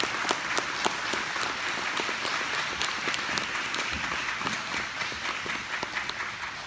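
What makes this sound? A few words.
applause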